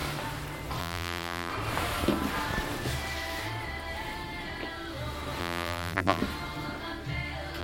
"Shopping Tuesday afternoon in the time of COVID19" Soundwalk
Chapter XXIX of Ascolto il tuo cuore, città, I listen to your heart, city
Tuesday March 31 2020. Shopping in the supermarket at Piazza Madama Cristina, district of San Salvario, Turin 22 days after emergency disposition due to the epidemic of COVID19.
Start at 4:07 p.m., end at h. 4:56 p.m. duration of recording 48’43”
The entire path is associated with a synchronized GPS track recorded in the (kml, gpx, kmz) files downloadable here: